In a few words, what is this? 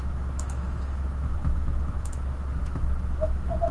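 whistling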